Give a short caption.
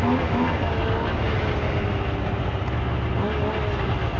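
A 2000 Yamaha SXR 700 snowmobile's three-cylinder two-stroke engine running steadily.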